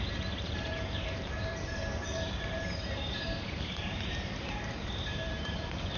Buchenberg, Deutschland - Regentropfen
Es beginnt zu Regen.